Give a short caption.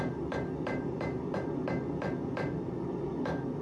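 Hand hammer striking red-hot steel on an anvil, forge-welding steel stems together.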